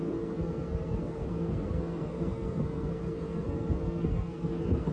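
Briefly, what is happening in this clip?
Keihan 2600-series electric train standing at the platform, its on-board equipment giving a steady hum with two held tones over a low rumble.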